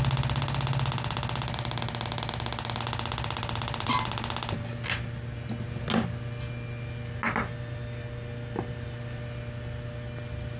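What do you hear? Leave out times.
KTM 1190 Adventure ignition coil firing a spark plug in a test jig.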